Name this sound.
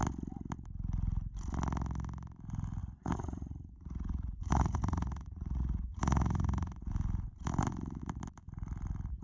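cat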